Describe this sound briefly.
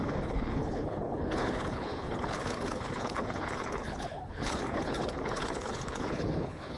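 Downhill mountain bike ridden fast down a dirt trail, heard from a camera on the bike or rider: a loud, continuous rush of tyres on dirt and wind on the microphone, with the bike rattling and knocking over bumps.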